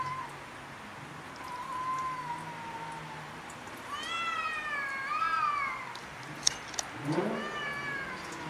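Cats yowling at each other in a territorial standoff: long, drawn-out low yowls, a louder one in the middle whose pitch rises and falls, then a rising yowl near the end. Two sharp clicks come just before that last yowl.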